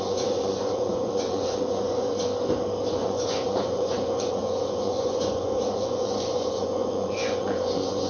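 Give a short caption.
Marker pen rubbing and squeaking on a whiteboard in many short, irregular strokes as words are written, over a steady background hum.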